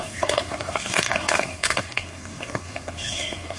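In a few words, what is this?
plastic pouch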